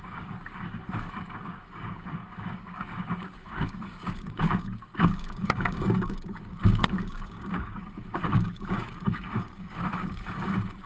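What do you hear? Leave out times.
Water slapping and splashing against the hull of an Optimist dinghy sailing through chop, in irregular knocks, with wind buffeting the microphone.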